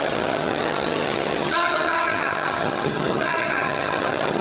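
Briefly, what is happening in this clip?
Several voices shouting and calling out, often over one another, in a sports hall, with a few dull thuds mixed in.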